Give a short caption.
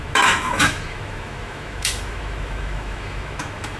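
Metal clinks and knocks of a rice cooker's aluminium inner pot and steel lid being handled: a dozen or so short, separate knocks at uneven intervals as the pot is set in and the lid fitted.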